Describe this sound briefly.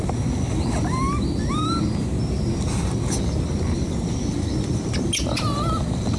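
Outdoor ambience.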